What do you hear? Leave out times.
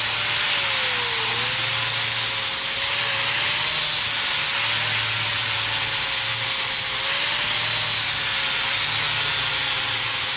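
Corded angle grinder with a 36-grit flap disc grinding the edge of a steel lawn mower blade held in a sharpening jig. The motor runs steadily with a grinding hiss, its pitch dipping slightly now and then as the disc is pressed into the steel.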